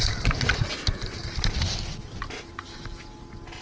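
Irregular clicks and knocks, like a phone being handled, thick in the first two seconds and then thinning out over a faint steady hum.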